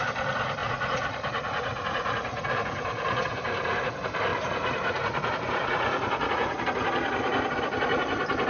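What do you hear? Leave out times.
An engine running steadily, a loud, continuous mechanical rattle with no change in speed.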